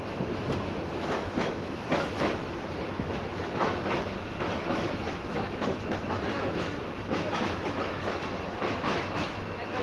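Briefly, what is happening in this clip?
Passenger train running through a station, heard from an open carriage window: a steady rumble of wheels on rail with many sharp clacks as the wheels cross rail joints.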